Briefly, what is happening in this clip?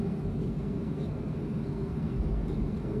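Cabin noise of a Boeing 737-300 taxiing, its CFM56 engines at idle giving a steady hum with a constant whine.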